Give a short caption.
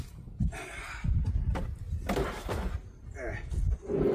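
Footsteps on gravel and the knocks and rustles of a plastic oil drum being picked up and carried.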